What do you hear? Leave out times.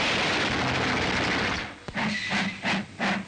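Steam train.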